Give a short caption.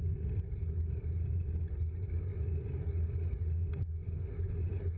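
Wind buffeting and road rumble picked up by a handlebar-mounted GoPro on a road bike riding along pavement: a loud, steady low rumble.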